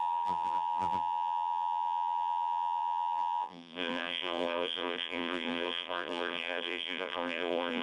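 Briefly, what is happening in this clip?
Emergency Alert System broadcast over FM radio. It opens with two buzzy SAME header data bursts.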